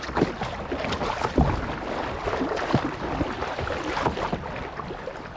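River water splashing and gurgling around a moving kayak, with irregular short splashes and knocks. The sharpest comes about one and a half seconds in.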